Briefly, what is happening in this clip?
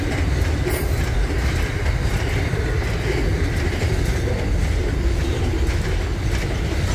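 Container wagons of an intermodal freight train rolling steadily past: a continuous low rumble of steel wheels on rail, with wheels clicking over the rail joints.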